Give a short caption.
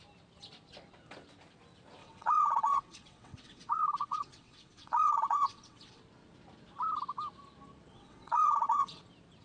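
Zebra doves (perkutut) cooing.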